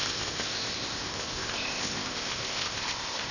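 Food frying on a Blackstone gas flat-top griddle: a faint, steady sizzle with scattered small crackles.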